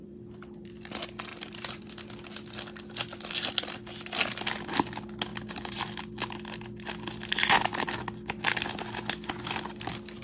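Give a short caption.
Foil wrapper of a Bowman baseball card pack being torn open and crinkled in the hands.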